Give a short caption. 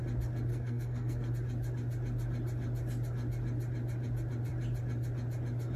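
Steady low hum.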